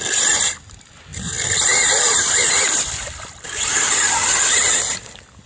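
Axial Deadbolt RC truck's electric motor whining and its tyres churning through mud, in three bursts of throttle: a short one, then two longer ones of about a second and a half each.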